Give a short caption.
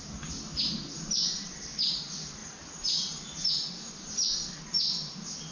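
A bird calling over and over in the forest at dusk.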